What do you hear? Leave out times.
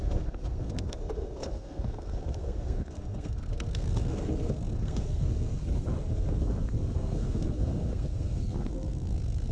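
Wind buffeting the microphone and tyre noise from a mountain bike being ridden off-road, with scattered clicks and knocks from the bike rattling over the trail.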